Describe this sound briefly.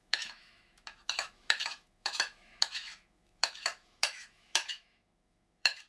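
A ceramic plate scraped repeatedly as cottage cheese is pushed off it onto dough.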